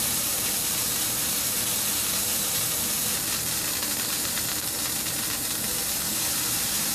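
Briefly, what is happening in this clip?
Gas bubbling through water from a glass tube while phosphine bubbles ignite in ozone at the surface, heard as a steady hissing noise.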